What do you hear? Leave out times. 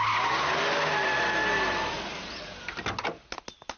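Car tyres screeching as the car skids through a sharp left turn.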